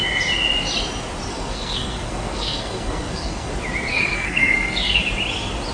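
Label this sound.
sparrow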